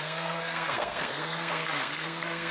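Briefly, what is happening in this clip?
Cordless electric grass trimmer fitted with plastic blades, running while it cuts tall grass. The motor's hum dips in pitch and recovers over and over as the grass loads it, over a constant swishing and slapping of the blades through the grass.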